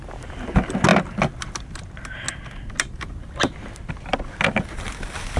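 Irregular clicks, knocks and light rattles of fishing gear being handled on a paddleboard deck, the loudest about half a second in.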